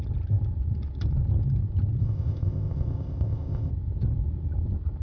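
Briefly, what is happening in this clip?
Wind buffeting the microphone in uneven gusts.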